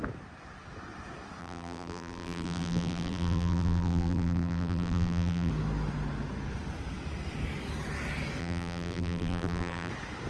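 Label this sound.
engine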